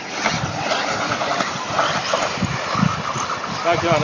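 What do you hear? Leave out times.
1:10 scale 4WD electric off-road RC buggies racing on a dirt track.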